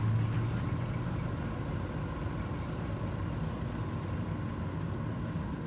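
A steady low engine hum over a faint even background noise.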